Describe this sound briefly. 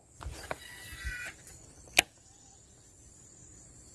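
A cast with a baitcasting reel: a short whirr as line pays out from the spool.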